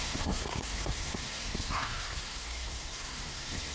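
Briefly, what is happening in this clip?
Road traffic passing on a city street: vehicles swell up and fade away.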